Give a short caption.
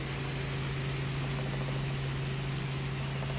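Helicopter in flight heard from inside the cabin: the engine and rotor make a loud, steady drone with a strong deep hum that does not change.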